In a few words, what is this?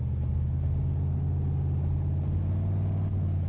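car engine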